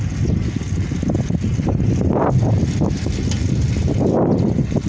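Wind buffeting the microphone of a moving phone, with a dense low rumble of movement along a road and two louder gusts about two and four seconds in.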